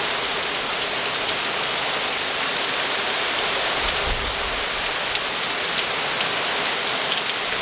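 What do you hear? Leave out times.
Very heavy thunderstorm rain pouring down steadily in a dense, even hiss, with a few brief low rumbles.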